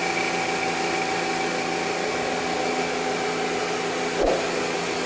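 A steady machine hum holding several steady tones, with one short knock about four seconds in.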